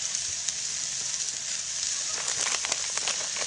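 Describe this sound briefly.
Steak sizzling on a grill grate over hot charcoal: a steady hiss.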